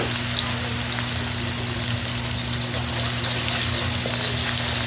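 Minced garlic sizzling in hot oil in a wok, a steady hiss with small scattered crackles, as it caramelizes toward golden brown.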